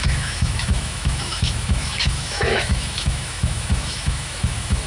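A steady low thumping pulse, a little over two beats a second, like a heartbeat, with a faint rustle or breath about two and a half seconds in.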